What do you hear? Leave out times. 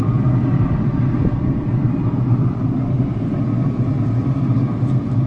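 Traeger 575 pellet smoker running at cooking temperature.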